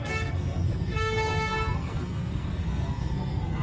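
Steady low rumble of road traffic, with a vehicle horn sounding once, briefly, about a second in.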